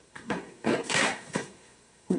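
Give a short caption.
Fabric being pulled and smoothed over a chair-seat board, a few short rustles and knocks of handling.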